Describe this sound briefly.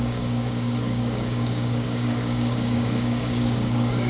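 Sharp metallic clicks and clacks of an AR-15 rifle being handled.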